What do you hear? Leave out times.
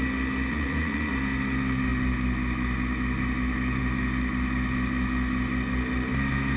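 Paramotor engine and propeller running steadily in flight.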